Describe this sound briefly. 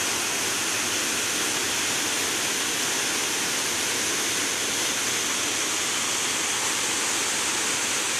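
Water pouring steadily over a low concrete dam and churning into white water below: an even, unbroken rushing.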